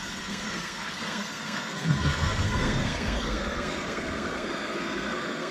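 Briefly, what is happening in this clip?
Brazing torch flame burning with a steady hiss as it heats the copper refrigerant line joints, with a few sharp knocks of metal tools on the tubing.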